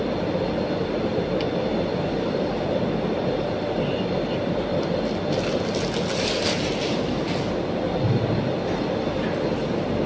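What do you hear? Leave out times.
A steady mechanical hum of running room equipment.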